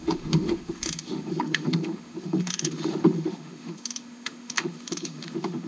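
Hand ratchet with an extension clicking in quick, irregular runs as the bolts of a vacuum-pump block-off plate are tightened down.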